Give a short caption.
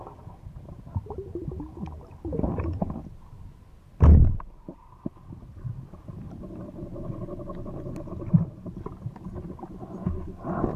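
Carbon arbalete speargun fired underwater.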